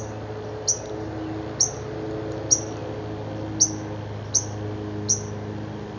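A bird repeating a short, high chirp about once a second, evenly spaced, over a steady low hum.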